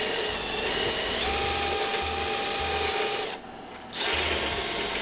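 Cordless drill spinning a wire brush against the gas burner parts of an absorption fridge, scrubbing carbon off the burner. It runs, stops briefly about three seconds in, then runs again.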